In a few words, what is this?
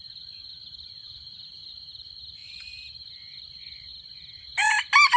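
rooster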